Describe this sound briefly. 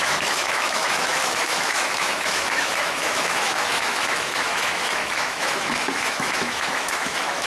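An accordion tune ends.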